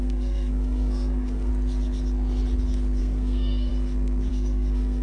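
Marker pen writing on a whiteboard: faint scratchy strokes with a brief high squeak about two-thirds of the way through, over a steady electrical hum.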